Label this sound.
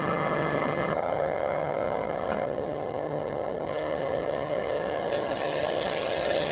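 frying bacon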